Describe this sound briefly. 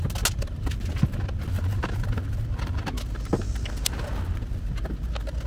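Irregular clicks, ticks and scrapes of a flathead screwdriver prying around the plastic edge tabs of a Porsche V8's air-oil separator cover, over a steady low rumble.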